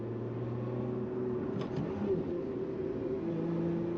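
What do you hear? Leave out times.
Lotus Emira's supercharged 3.5-litre V6 accelerating under load. Its note climbs in pitch and drops sharply several times as the manual gearbox is shifted up.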